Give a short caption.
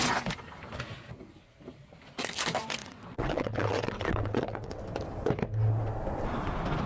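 A car tyre rolling over things and crushing them, clip after clip: carrots and other crunchy items giving runs of sharp cracks and crunches, with abrupt cuts between the clips and a low rumble under some of them.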